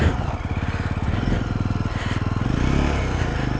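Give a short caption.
Jawa 42 motorcycle's single-cylinder engine running on a rough off-road track, its pitch rising and falling as the throttle opens and closes.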